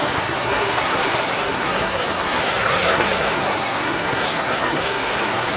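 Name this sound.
waves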